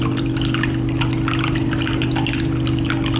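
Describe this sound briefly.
Water trickling and dripping from bamboo spouts into the water-filled bamboo cups of a small tabletop fountain: a continuous patter of many small irregular drips and splashes, over a low steady hum.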